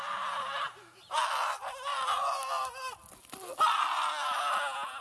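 A man screaming: three long, hoarse yells with short breaks between them, the last preceded by a quick rising cry.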